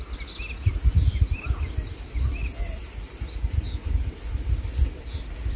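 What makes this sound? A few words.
wind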